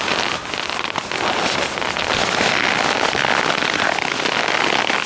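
Storm wind driving snow against a tent's nylon fabric, a dense pattering hiss with fabric rattling, gusting louder about halfway through.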